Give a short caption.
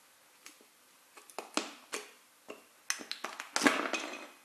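Sneaker soles stomping on and grinding the broken plastic and metal pieces of a toy truck on a hard board.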